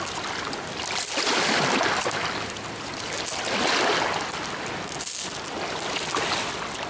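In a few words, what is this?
waves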